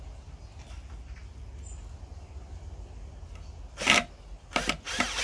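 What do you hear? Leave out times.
Cordless drill running in short bursts into the wooden pallet frame.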